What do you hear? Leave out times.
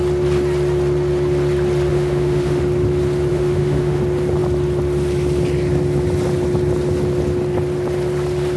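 Motor boat's engine running at a steady pitch while under way.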